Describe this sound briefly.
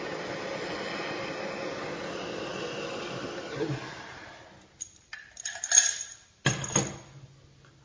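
Propane hand torch hissing steadily as it heats the brass loop of a Coleman Q99 lantern generator to anneal the brass.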